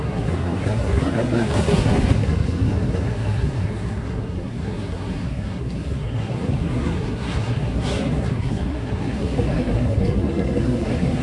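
Double-stack container freight train rolling past close by: a steady heavy rumble of steel wheels on rail, with the cars clattering over the track.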